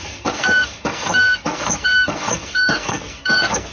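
Tractor-trailer low-air warning buzzer beeping about three times every two seconds, over short hisses of air released each time the brake pedal is pumped. Together they mean the air tanks are being drained below the low-pressure warning level.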